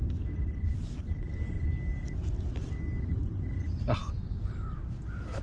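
Handheld metal-detecting pinpointer sounding a thin, steady high tone that breaks off and returns over the first three seconds as it is worked in the dug hole, over a steady low rumble. A short sweeping call sounds once about four seconds in.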